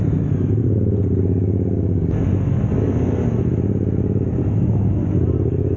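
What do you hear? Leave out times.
Motorcycle engine running steadily while under way, with a low, even drone and no change in revs.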